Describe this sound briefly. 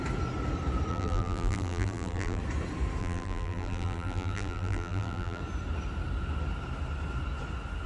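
New York City subway train on the elevated Jamaica Line's steel structure.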